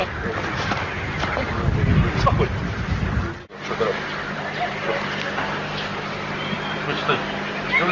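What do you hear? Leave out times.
Low-quality camcorder sound of outdoor sparring.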